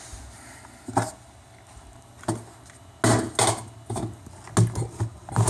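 Handling noise from a camera being picked up and moved: a series of sharp knocks and bumps, sparse at first and coming more often from about two and a half seconds in.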